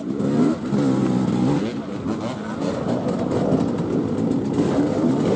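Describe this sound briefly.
Enduro dirt-bike engines revving up and down in repeated bursts as riders work their bikes up and over a wooden box obstacle. Several engines are heard at once, their pitch rising and falling throughout.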